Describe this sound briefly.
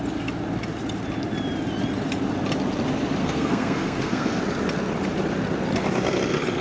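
Steady road and traffic noise, heard from a moving bicycle on a town road.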